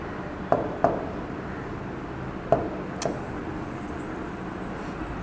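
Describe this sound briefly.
A pen tapping and writing on the glass face of an interactive touchscreen board: about seven short, separate taps, each with a brief ring.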